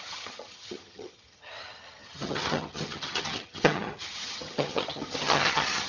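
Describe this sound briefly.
Rummaging and handling noises: a plastic bin bag rustling, with things knocking as they are moved about. It comes in bursts.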